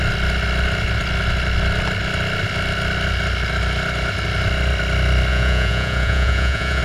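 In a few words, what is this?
kart engine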